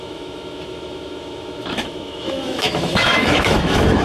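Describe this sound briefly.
Gen 3 Toyota 4Runner dropped 2 feet onto a boulder, landing on its DOM steel tube rock slider.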